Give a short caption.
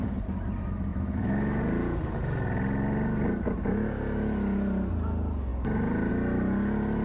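ATV engine running under load on an off-road ride, its note rising and falling again and again as the throttle is worked.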